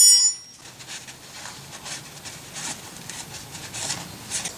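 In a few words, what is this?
gloved hands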